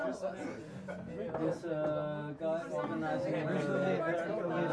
Maribor, Medvedova, Babica - the other night
a late gathering
23 November 2011, 02:50